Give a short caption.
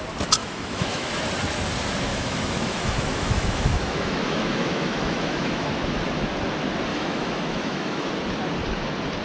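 Ocean surf and wind on the microphone, a steady rushing noise.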